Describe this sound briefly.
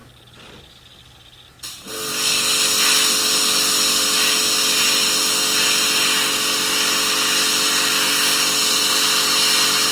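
Electric pressure washer running, its pump motor humming under the hiss of the high-pressure water jet on a boat deck.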